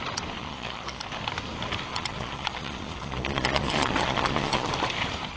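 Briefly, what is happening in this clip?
Mountain bike descending a dry, stony dirt trail: tyres crunching over loose rock and the bike clattering over bumps, with wind rumbling on the microphone.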